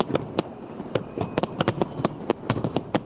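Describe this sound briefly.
Fireworks display.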